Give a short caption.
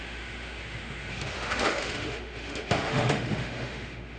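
Battery-powered TrackMaster toy train's motor and gears whirring steadily as it runs on plastic track.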